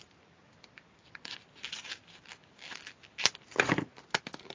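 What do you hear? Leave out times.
Clear plastic wrapping on a pack of papers being snipped with scissors and pulled open.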